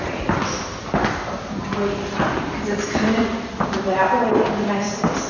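Footsteps on a tile floor, a steady walking pace of about one and a half steps a second, each step a sharp tap.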